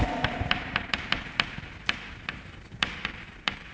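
Chalk writing on a chalkboard: an irregular series of sharp taps and clicks, several a second, as the chalk strikes and lifts off the board.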